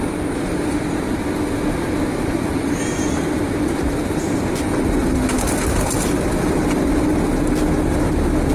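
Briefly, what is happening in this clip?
Jet engine and cabin rumble inside a Boeing 787-8 Dreamliner on the ground, with a steady hum.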